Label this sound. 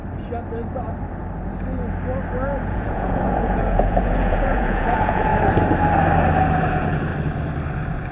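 car engine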